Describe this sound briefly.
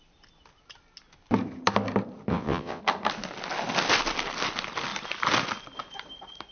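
Chick starter crumble being poured from its feed bag into a plastic bucket: a long rush of pouring grains with the bag crinkling.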